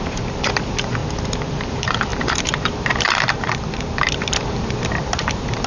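Lego plastic parts clicking and rattling as a Lego train is handled by hand: scattered small clicks, with a louder scraping rustle about three seconds in.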